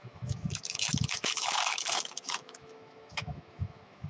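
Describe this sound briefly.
A trading card pack's plastic wrapper crinkling and tearing open, in two dense bursts.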